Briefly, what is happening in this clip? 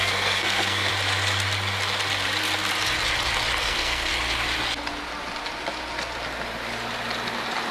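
OO gauge model trains running on the layout: a steady rolling rattle of small wheels on the rails with a low hum underneath.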